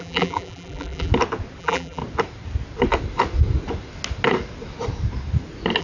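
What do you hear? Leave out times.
A metal open-ended spanner on a plastic number-plate nut and bolt fitted as a spike to a Flymo R1200 robot mower's wheel.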